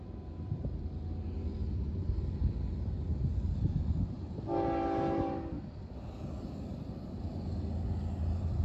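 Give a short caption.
A Florida East Coast diesel freight locomotive blows its air horn in the grade-crossing pattern: long, long, short, long, the last with a brief extra toot. Under the horn, the low rumble of the engines and wheels grows steadily louder as the train nears and reaches the crossing.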